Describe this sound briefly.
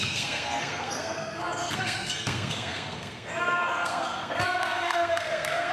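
Basketball bouncing on a wooden gym floor during play, mixed with players' voices, all echoing in a large gym.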